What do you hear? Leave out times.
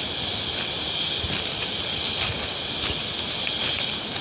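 Footsteps and rustling of leaf litter and undergrowth on a steep jungle trail, a few scattered crunches and brushes, over a steady high hiss of forest insects.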